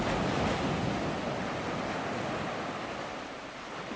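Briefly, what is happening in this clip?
Ocean surf.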